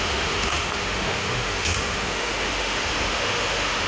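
A steady machine hum from the industrial biscuit mixer's control cabinet and drive, with two short metallic clicks at the cabinet about one and two seconds in as its latch is worked.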